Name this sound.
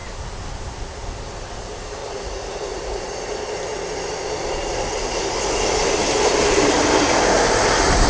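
diesel train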